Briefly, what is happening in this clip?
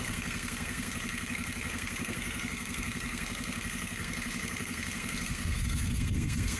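A small engine running steadily with a fine even pulse.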